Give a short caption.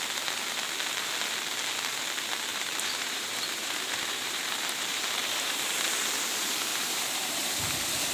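Steady rushing hiss of heavy rain together with a swollen, muddy floodwater stream flowing fast.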